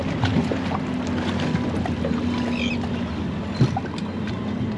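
Fishing boat on the open ocean: a steady low hum with scattered small clicks, and a single sharp knock a little before four seconds in as a small tuna is brought in at the stern.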